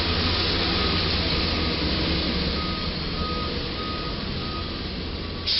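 A heavy truck engine running low, with a reversing beeper beeping steadily about twice a second, and a short sharp hiss near the end.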